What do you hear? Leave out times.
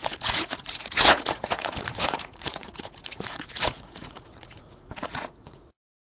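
Foil wrapper of a 2011 Bowman Draft baseball card pack being torn open and crinkled by hand, a dense run of crackling.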